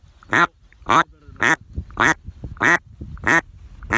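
Mallard duck call blown in a long, even cadence of loud, same-sized quacks, nearly two a second.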